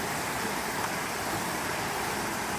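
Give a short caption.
Steady, even background rush with no distinct events.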